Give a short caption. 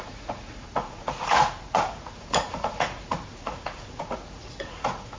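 Puppy eating from a plastic Aikiou puzzle feeder bowl: irregular clicks and clacks of the plastic compartments and food as it noses them.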